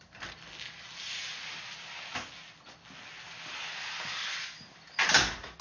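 Glass-paned entrance door pushed open and swinging shut, with a rushing noise as it moves, a few knocks, and a loud clunk near the end as it closes.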